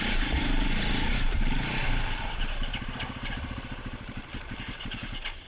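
Enduro dirt bike engine running as the bike climbs a rocky trail, then easing off: from about halfway the engine drops to slow, even firing beats and grows quieter as the bike slows.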